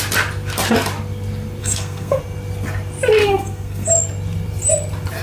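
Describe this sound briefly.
Siberian husky whimpering in a few short, high whines.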